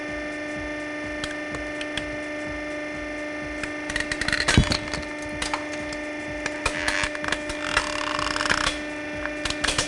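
Plastic toy quad bike cracking and snapping as a hydraulic press crushes it, over the steady hum of the press. Scattered snaps start about three and a half seconds in, with one loud crack soon after, then a stretch of crunching and a run of sharper cracks near the end.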